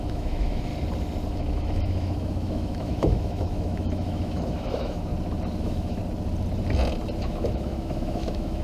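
Steady low rumble on a small open boat, with one sharp knock about three seconds in.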